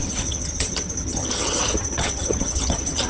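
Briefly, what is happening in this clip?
Close-miked wet, sticky clicks of fingers mixing and pressing rice with dal and curry on a steel plate.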